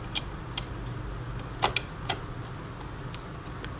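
Light, scattered clicks and ticks of small plastic and metal parts as the Epson L1800 print head is seated in its carriage and its small fixing screws are handled, about eight sharp ticks spread unevenly over a few seconds.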